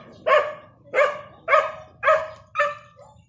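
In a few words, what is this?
dog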